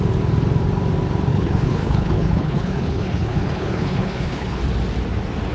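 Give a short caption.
A motor vehicle passing by over steady outdoor noise.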